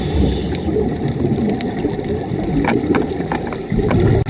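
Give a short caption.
Muffled underwater noise picked up by a dive camera in its housing.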